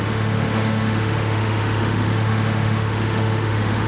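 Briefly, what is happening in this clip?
Motorboat outboard engine running steadily, with wind and water noise.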